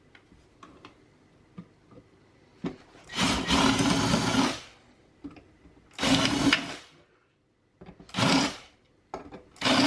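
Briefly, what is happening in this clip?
Cordless drill running in four bursts, drilling out the fasteners of a planar speaker's metal frame.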